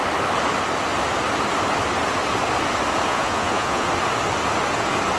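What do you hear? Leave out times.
Shallow mountain stream rushing over rocks: a steady, even water noise.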